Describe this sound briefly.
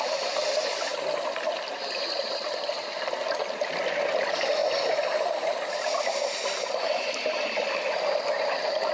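Underwater noise picked up by a diver's camera.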